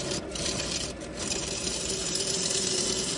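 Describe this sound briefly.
Wood lathe running with a steady hum while a turning tool scrapes and cuts the spinning black walnut bowl blank, a hissing shaving sound that starts and stops with each pass of the tool.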